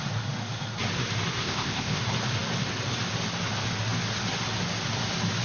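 Märklin H0 model trains rolling on vintage metal M-track: a steady hissing rumble of wheels on the tinplate rails with a low hum underneath, turning brighter and louder in the upper range about half a second in.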